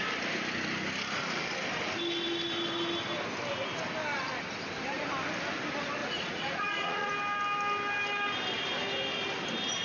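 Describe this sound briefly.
Busy outdoor street-market din: people talking over traffic, with vehicle horns tooting several times.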